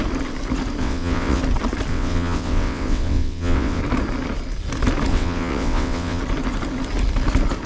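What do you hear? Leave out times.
Mountain bike riding fast down a dry dirt trail: continuous tyre noise on the dirt with a low rumble, and rattling and clattering from the bike over the rough ground.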